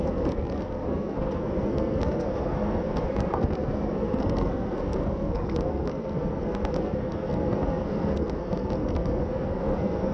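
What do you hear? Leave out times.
Steady wind rush and road noise on the microphone of a camera riding on a road bicycle in motion, with many small scattered clicks and ticks over it.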